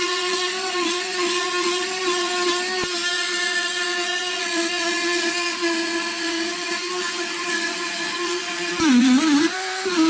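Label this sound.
multi-tool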